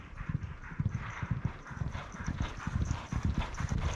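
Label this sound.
horse hooves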